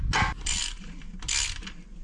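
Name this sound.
drill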